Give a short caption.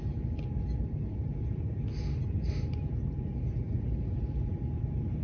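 Steady low rumble of room noise with a faint steady tone, and a few faint clicks and taps as metal altar vessels, a ciborium and chalice, are handled and set down.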